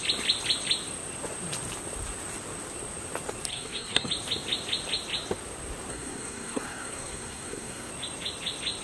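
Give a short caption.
Outdoor insect and bird chorus.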